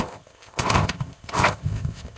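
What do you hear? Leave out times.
Thin aluminum siding being pulled and bent off a camper wall by hand: irregular crinkling and scraping of the sheet metal.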